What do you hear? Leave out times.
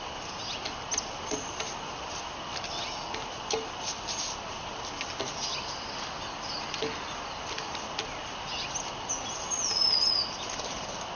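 Birds pecking at seed on a wooden picnic table: scattered sharp taps.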